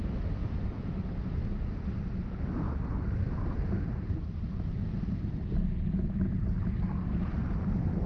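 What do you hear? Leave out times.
Airflow of a hang glider in flight buffeting the wing-mounted camera's microphone: a loud, steady rush of wind noise.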